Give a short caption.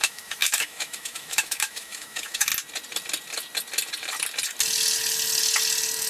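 Hand filing on walnut, heard as scraping strokes in stretches, mixed with frequent sharp clicks and knocks of wooden stool parts being handled and pushed together.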